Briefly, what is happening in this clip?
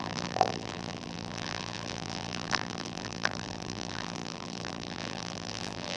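An engine running steadily at a constant pitch.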